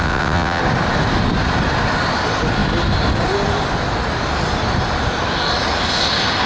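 Freight train of container flatcars rolling past on a curve: a steady rumble of steel wheels on the rails with uneven low knocks, and a brief higher hiss about five and a half seconds in.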